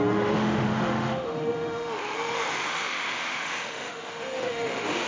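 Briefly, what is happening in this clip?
Mega truck's engine running hard and revving as the truck races across a dirt course, its pitch rising and falling with the throttle.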